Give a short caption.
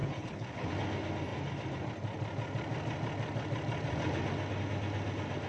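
Backhoe's diesel engine running steadily, heard from inside the cab, with a low drone that grows stronger in stretches as the machine works and swings.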